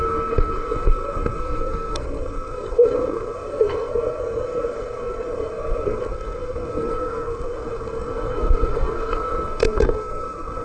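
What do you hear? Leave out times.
Underwater recording of a boat's machinery humming steadily through the water as two held tones.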